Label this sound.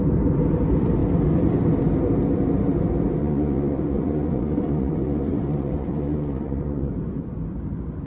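airliner cabin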